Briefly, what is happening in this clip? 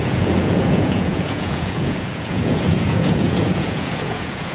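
Steady rain falling throughout.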